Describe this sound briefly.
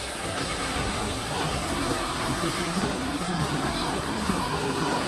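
Steam-hauled passenger train running along the line: a steady rumble of wheels on rails, with a few sharp clicks from the track.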